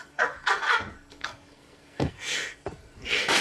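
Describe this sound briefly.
A woman laughing.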